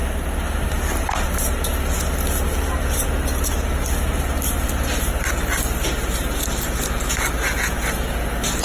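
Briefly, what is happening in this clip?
Metal spatula cutting through lasagna and scraping and tapping against a disposable aluminium foil pan.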